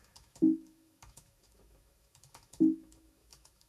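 Typing on a computer keyboard: scattered key clicks. Two short hums from a voice stand out, about half a second in and near three seconds.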